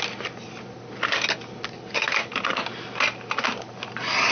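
Metal watercolour palette tins and a plastic pan insert being handled on a wooden table: a scatter of sharp clicks and taps, then a short scraping swish near the end.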